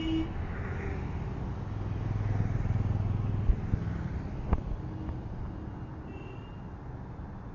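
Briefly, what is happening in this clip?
Road traffic.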